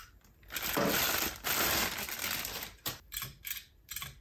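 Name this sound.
plastic bag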